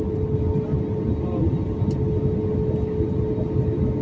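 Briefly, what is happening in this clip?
Steady cabin noise inside an Airbus A320-family airliner on its approach for landing: a dense rush of engine and airflow noise with a constant drone held at one pitch.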